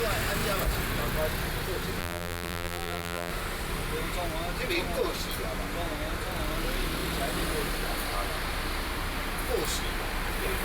中央北路, Beitou District, Taipei City - Around the corner